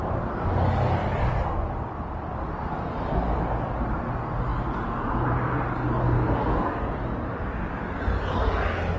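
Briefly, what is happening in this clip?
Road traffic on a busy main road.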